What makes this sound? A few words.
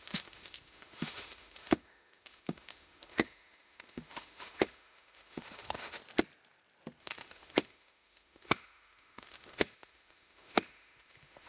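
wood chopping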